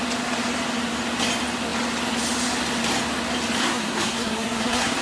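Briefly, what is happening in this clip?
Harsco TR10 tie-replacement machine running steadily, with its engine and hydraulics making a constant hum. A few light sharp clicks come through now and then.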